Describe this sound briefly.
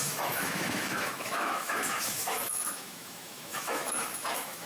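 A podenco dog whimpering in short bursts while it play-fights with a kitten, among quick scuffling and claws scrabbling on a wooden floor.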